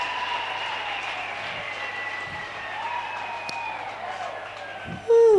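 Church congregation applauding, the clapping slowly dying down, with a few drawn-out voices over it. Near the end comes a single loud shout with a falling pitch.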